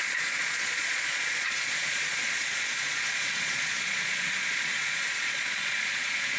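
Onboard sound decoder of a Fleischmann N gauge BR 110 electric locomotive playing its uncoupling sound through the model's small speaker: a steady hiss with two short clicks about a second and a half apart.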